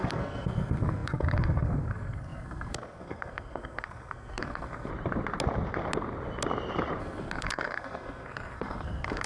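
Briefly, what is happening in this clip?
Aerial fireworks bursting: a steady run of sharp pops and bangs at irregular intervals.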